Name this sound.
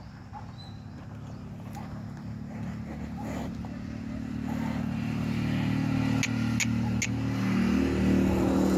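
engine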